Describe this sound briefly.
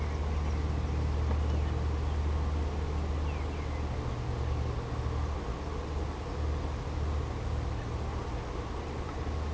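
Honeybees buzzing steadily around an opened hive over a low outdoor rumble, with a few faint bird chirps.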